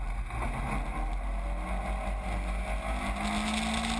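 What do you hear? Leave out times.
Caterham 7 race car engine heard from its own open cockpit, running hard at fairly steady revs.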